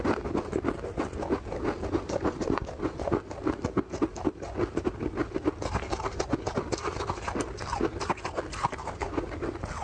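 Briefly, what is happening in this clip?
A person biting and chewing chunks of frozen ice, with continuous close crunching and crackling.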